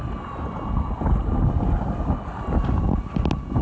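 Wind buffeting the microphone on a boat at sea, over a steady hum from the boat. Two quick sharp knocks about three and a half seconds in.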